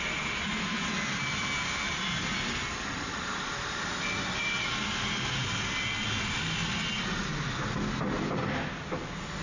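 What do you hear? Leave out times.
Electric angle grinder grinding the corners off a 19 mm steel plate, the disc running continuously against the metal and changing in tone as it bites.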